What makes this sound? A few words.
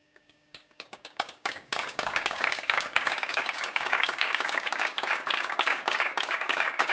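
audience applause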